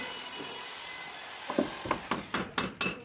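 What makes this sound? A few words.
hammer and chisel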